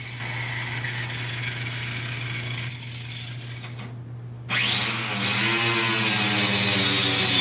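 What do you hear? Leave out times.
Angle grinder with a grinding disc grinding the edges of a cut in a car's plastic rear bumper. It runs in two long passes.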